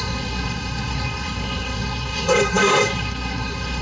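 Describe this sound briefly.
Car engine running.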